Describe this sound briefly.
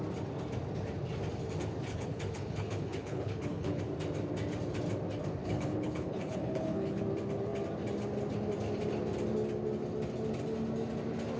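Inside a moving trolleybus: the electric traction drive whines in several tones that shift in pitch with speed, over steady road and tyre noise.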